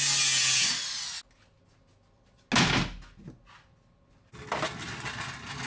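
Electric circular saw cutting through OSB sheathing, then winding down about a second in. A single loud thump comes about halfway through, and near the end a hand pallet jack rattles as it rolls over the concrete floor.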